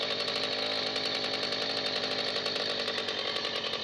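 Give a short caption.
A small single-cylinder moped engine runs at high revs, about 9,000 rpm on a laser tachometer.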